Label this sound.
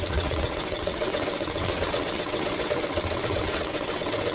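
sewing machine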